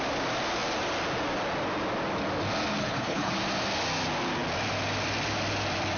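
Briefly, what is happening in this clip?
Monster truck's supercharged V8 engine running loud and revving, heard through a phone's microphone.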